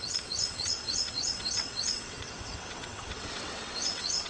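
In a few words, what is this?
bird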